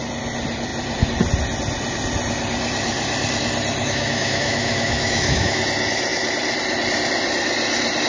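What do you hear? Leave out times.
A water-fed power saw running steadily as it cuts rock, with a steady high whine, growing gradually louder throughout.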